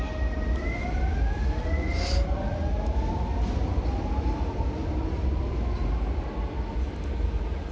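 Renfe Civia electric multiple unit pulling out of an underground station, its traction motors whining in several tones that rise slowly in pitch as it accelerates away, over a steady low rumble. A brief hiss about two seconds in.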